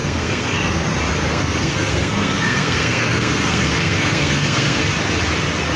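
Steady street traffic noise from cars and motorbikes passing on a city road.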